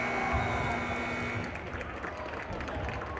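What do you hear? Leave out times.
Basketball dribbling on a hardwood gym floor amid players' and spectators' voices echoing in the gym.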